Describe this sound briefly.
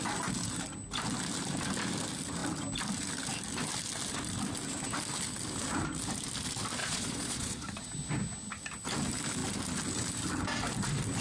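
Automatic flow-wrap packaging machine for hardware parts running, with frequent clinking and clicking of parts and mechanism over a steady machine noise and a thin, steady high tone.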